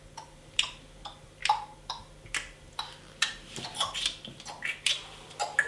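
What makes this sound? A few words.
body percussion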